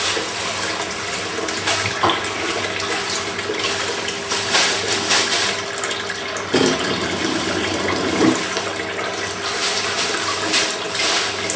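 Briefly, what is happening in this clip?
Aquarium water splashing and bubbling steadily.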